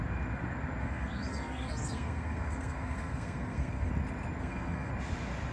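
Diesel freight locomotive approaching slowly with a steady low engine rumble, over a broad, even noise. Two short rising-and-falling chirps come about one to one and a half seconds in.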